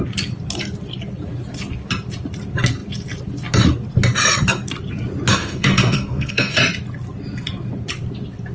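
Spoon and dishes clinking and scraping during a seafood meal: a scattered run of short clicks and clatters against bowls and plates, the sharpest about six seconds in.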